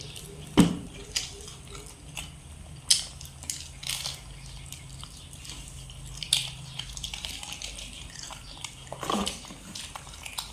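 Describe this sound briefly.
Chewing and biting on crispy fried food, faint, with scattered small crunches and mouth clicks over a low steady hum.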